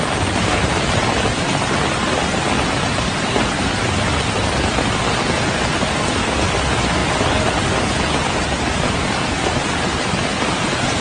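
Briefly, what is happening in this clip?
Flash-flood torrent of muddy water rushing down a street: a steady, unbroken rushing noise.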